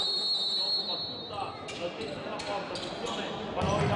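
A referee's whistle blown once for about a second, then a run of sharp knocks of the futsal ball and players' feet on the hall's court floor as play restarts.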